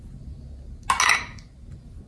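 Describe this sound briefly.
Metal spoon scraping and clinking against a ceramic bowl as pizza sauce is scooped and dabbed onto dough.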